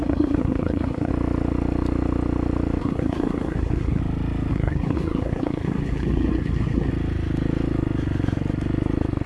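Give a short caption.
CSC TT250 dual-sport motorcycle's engine running steadily under way on a dirt track, its note easing off and picking back up a few times as the throttle changes, with a few short rattles from bumps.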